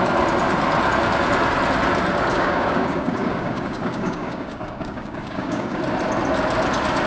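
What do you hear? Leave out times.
Small dry objects buzzing and rattling in the cone of a driven loudspeaker as it bounces them about.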